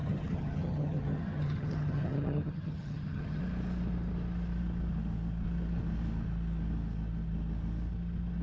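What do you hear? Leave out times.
Boat's outboard motor running.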